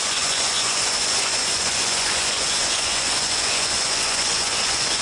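Steady rain falling: an even hiss, with a thin high steady tone running over it.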